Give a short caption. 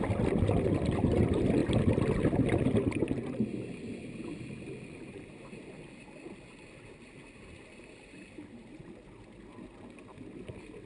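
Scuba diver's exhaled breath bubbling out of the regulator, heard underwater.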